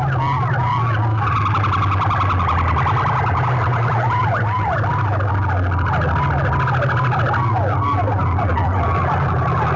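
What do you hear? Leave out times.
Banks of horn loudspeakers on a sound rig playing a fast, warbling siren effect over a heavy, shifting bass line, very loud.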